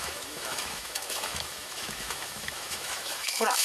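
Footsteps on dry leaf litter and twigs: scattered light crackles and steps. A man's voice begins near the end.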